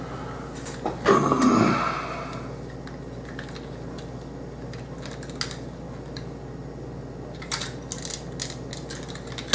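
Hard plastic parts of a G1 Optimus Prime transforming toy clicking and clattering as it is handled and transformed by hand. There is a short rustle about one and a half seconds in, a few scattered clicks, then a quicker run of clicks from about seven and a half seconds in.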